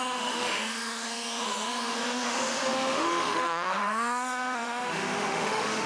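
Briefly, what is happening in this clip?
Several fifth-scale petrol RC dirt-mod race cars running together, their small two-stroke engines buzzing in overlapping tones that rise and fall as they rev and back off around the oval.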